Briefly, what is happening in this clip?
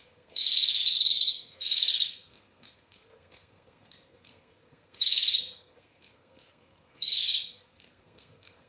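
Female prenjak tamu (prinia) calling in its long rapid 'ngetir' trill.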